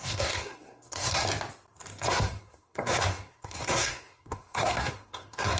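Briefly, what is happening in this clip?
Large kitchen knife chopping celery stalks on a plastic cutting board.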